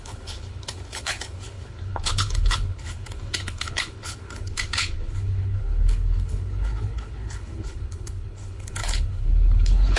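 Small scissors snipping through a vinyl sticker and its paper template, in short, irregular cuts. Near the end comes a louder, longer burst of paper rustling and handling as the cut pieces are pulled apart.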